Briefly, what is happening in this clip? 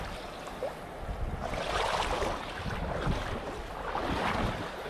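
Wind buffeting the microphone in uneven gusts, a low rumble over the wash of shallow river water.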